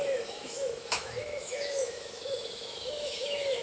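A bird calling a repeated low hooting note, about two short notes a second, with a single sharp click about a second in.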